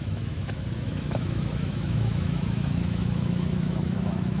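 A motor vehicle engine running steadily, a low hum that grows a little louder about one and a half seconds in.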